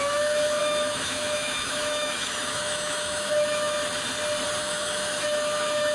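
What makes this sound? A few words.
CNC router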